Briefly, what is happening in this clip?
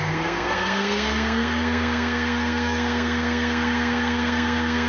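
Electric motor of a combination woodworking machine (planer-jointer) starting up: a low hum.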